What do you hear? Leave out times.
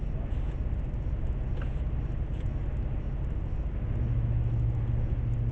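Steady low drone of a heavy truck's diesel engine and tyre rumble heard inside the cab while cruising at motorway speed.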